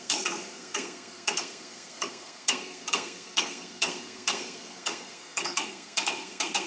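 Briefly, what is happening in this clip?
Hammer blows on the steel wheel hub of a truck, driving at a bearing cone that is stuck and will not come out while the hub is heated by a gas torch.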